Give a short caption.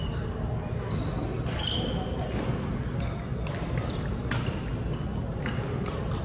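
Badminton rally.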